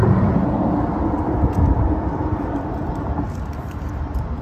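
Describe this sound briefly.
A passing motor engine.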